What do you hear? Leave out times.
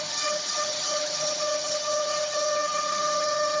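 CNC router spindle running with a steady high whine while its cutter carves into a wooden door panel, over a hissing cutting noise.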